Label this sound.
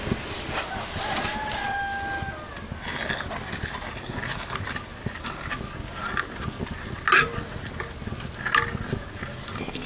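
sizzling pan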